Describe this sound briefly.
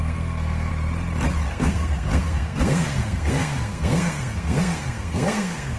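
A 2007 Yamaha YZF-R1's inline-four engine on its stock exhaust, idling steadily.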